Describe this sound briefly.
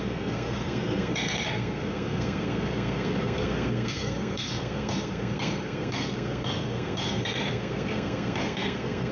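A ball-peen hammer striking a red-hot steel knife blank on an anvil as it is forged. The blows come in quick runs with short pauses, over a steady noise.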